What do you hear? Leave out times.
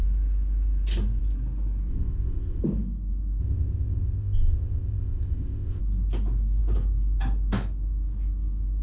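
Cab of a VIRM double-deck electric train standing at a platform: a steady low rumble and hum, with scattered sharp clicks and knocks.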